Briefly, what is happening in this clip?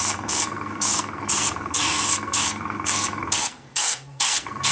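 Airbrush spraying paint.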